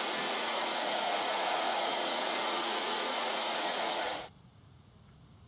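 Hand-held hair dryer blowing with a steady rush of air, cutting off abruptly about four and a half seconds in. A faint click near the end.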